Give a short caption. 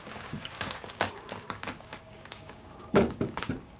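Rustling, clattering and irregular knocks as objects and debris are pushed about and stepped on.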